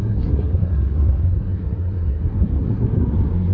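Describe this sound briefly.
A car driving: a steady low rumble of road and engine noise.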